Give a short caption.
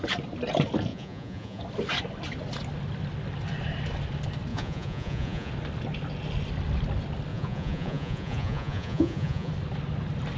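Fishing boat on open water: a steady low engine hum with water slapping and trickling around the hull. Scattered short clicks and knocks come on top.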